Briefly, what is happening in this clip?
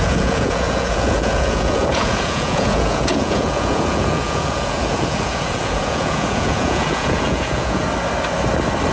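Bobcat 863 skid steer's diesel engine running while the machine is driven and the bucket is worked, growing louder in stretches.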